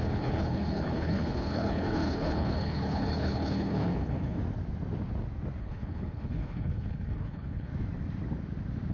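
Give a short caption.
Cruiser motorcycle engine running under way with wind rushing past.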